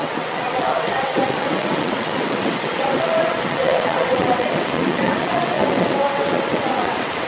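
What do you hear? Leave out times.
Indistinct chatter of many voices on a station platform over a steady noise from a stationary KiHa 140 diesel railcar idling.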